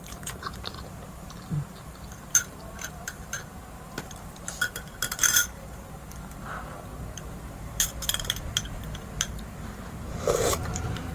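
Light clinks and taps of a glass of tea with a metal spoon standing in it as it is picked up and handled over a plastic plate, loudest in a cluster about five and a half seconds in, with scattered softer taps over a steady low background rumble.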